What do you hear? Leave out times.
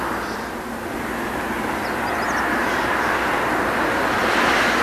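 Distant jet engines of a taxiing Boeing 737-700 (CFM56-7B turbofans) running at low thrust.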